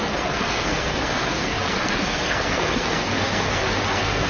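Shallow river flowing over rocks: a steady, even rush of water.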